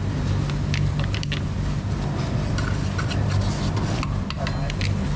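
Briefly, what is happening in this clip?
Stiff scrubbing brush worked over a wet scooter front wheel and tyre, in irregular short scratchy strokes, over a steady low hum.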